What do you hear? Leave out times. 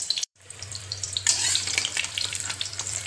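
Brinjal (eggplant) slices sizzling and crackling as they shallow-fry in hot oil in an iron kadai, with a metal slotted spatula scraping and turning them.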